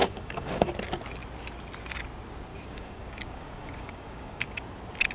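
A few light, separate clicks and taps of die-cast toy cars being handled in a plastic carry case and lifted out, with quiet stretches between.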